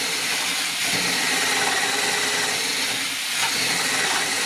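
Cordless drill running steadily under load, its 8 mm bit boring a hole through a wooden headboard leg for an M8 carriage bolt, with a steady motor whine.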